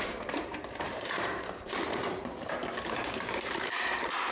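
Stiff clear plastic blister packaging and a cardboard toy box crackling and rustling in uneven surges as they are handled and pulled apart by hand.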